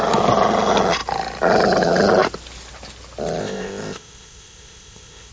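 A Rottweiler growling three times, each growl about a second long, the third quieter.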